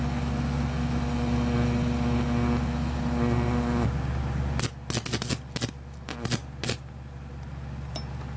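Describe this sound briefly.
High-voltage electric arc buzzing steadily as it burns into a pumpkin stem, a loud hum of steady pitch.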